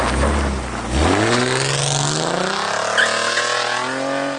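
Nissan 300ZX's V6 accelerating away hard: a low rumble, then from about a second in the revs climb steadily. The sound cuts off suddenly near the end.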